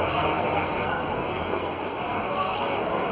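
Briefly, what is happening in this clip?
Australian ringneck parrots (twenty-eights) feeding in a tree, giving a few faint short chirps, with a couple of sharp clicks, over a steady background hiss.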